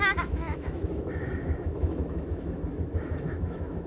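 A short wavering vocal sound right at the start, then a steady low rumble of a small wheeled suitcase rolling along hallway carpet.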